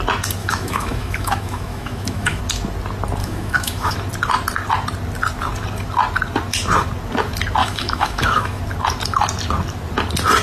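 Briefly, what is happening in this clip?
Close-miked eating of small raw sea snails picked out by hand: many short wet mouth clicks, bites and chewing in an irregular run, over a steady low hum.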